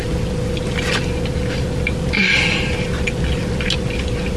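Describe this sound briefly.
A person eating quietly.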